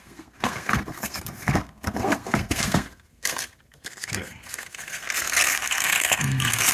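Cardboard shoebox lid being lifted off, with a series of short knocks and scrapes. Then the tissue paper inside rustles and crinkles, getting louder over the last couple of seconds.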